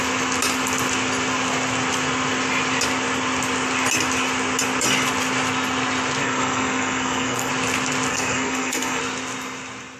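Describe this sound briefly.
Bread rolls shallow-frying in hot oil in a kadai: a steady sizzle, with a metal spatula clicking against the pan now and then as the rolls are turned.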